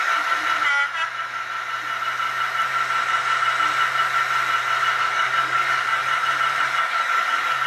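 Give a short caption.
HO-scale model railway running: a steady high whine with one constant tone and a hiss.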